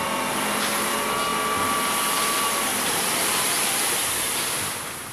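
Dump truck tipping a load of sand: the engine running the hydraulic hoist as the bed tips up, a steady noisy hiss with a faint whine, fading near the end.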